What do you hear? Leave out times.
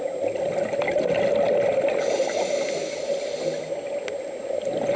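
Scuba diver breathing through a regulator underwater.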